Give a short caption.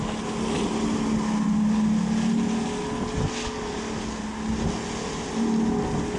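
A 200 HP Mercury Saltwater Series outboard running steadily at trolling speed with a low, even hum.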